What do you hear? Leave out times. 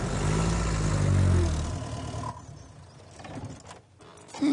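Engines of small farm vehicles running as they drive past along a lane.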